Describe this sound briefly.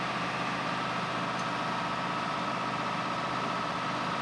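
Fire engines running steadily on the fireground, their pumps supplying the hose lines laid out from them.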